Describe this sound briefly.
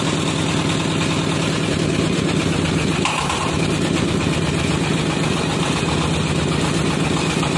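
Single-cylinder direct-injection diesel engine of about 24–27 hp running steadily, driving a wood pellet mill.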